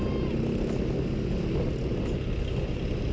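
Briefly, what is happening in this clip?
Small motor scooter's engine running steadily while riding, under heavy wind rumble on the rider's camera microphone.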